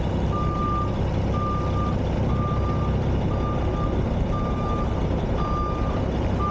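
Backup alarm beeping steadily, about one beep a second, over the steady running of a semi-truck's diesel engine.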